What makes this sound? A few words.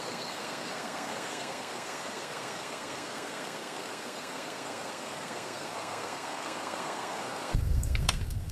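charcoal fire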